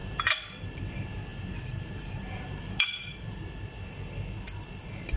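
Steel spoon clinking against a glass bowl: two sharp clinks about two and a half seconds apart, with a fainter tap near the end.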